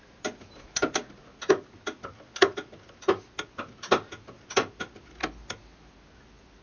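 Index plate and spring-loaded plunger pin of a lathe dividing attachment clicking as the index arm is turned round the plate and the pin snaps into its holes, indexing from tooth to tooth. A quick, uneven run of sharp metal clicks, two or three a second, that stops about five and a half seconds in.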